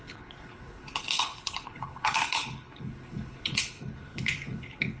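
Snow crab leg shell being cracked and snapped apart by hand: clusters of sharp crackling clicks, loudest about one, two and three and a half seconds in, with smaller cracks near the end.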